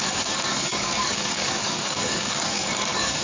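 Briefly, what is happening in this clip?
Green coffee beans tumbling in the rotating steel drum of a 3 kg Mill City coffee roaster, a dense, steady rattling clatter.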